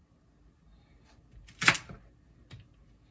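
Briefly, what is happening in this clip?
Kitchen knife chopping on a plastic cutting board: a few separate knocks.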